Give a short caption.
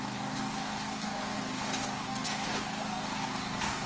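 Generac GP3500 portable generator engine running steadily under load.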